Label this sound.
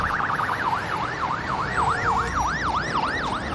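siren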